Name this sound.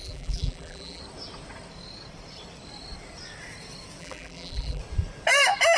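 rooster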